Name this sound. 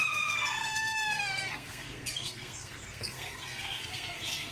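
rooster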